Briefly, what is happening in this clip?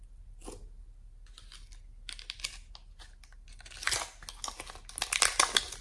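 Hands squishing, stretching and pressing glittery slime, and pushing it out of plastic palette molds.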